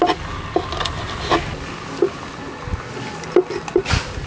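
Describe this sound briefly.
Meat cleaver chopping through a whole fish onto a wooden board: sharp knocks at an uneven pace.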